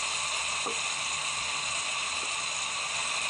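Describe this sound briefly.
Coarsely ground onion paste sizzling in hot oil in a pot, a steady hiss that slowly dies down.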